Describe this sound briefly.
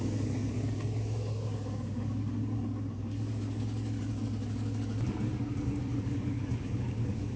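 Dirt modified race car engine idling in a steady, loud, low drone.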